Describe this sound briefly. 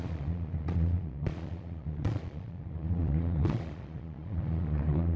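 Aerial fireworks display: shells bursting in a rapid, irregular series of bangs.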